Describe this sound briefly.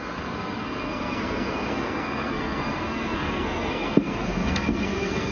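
RandstadRail light-rail tram (Alstom RegioCitadis) moving past.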